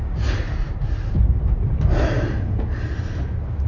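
A person breathing heavily: two loud breaths, about half a second in and about two seconds in, over a low steady rumble.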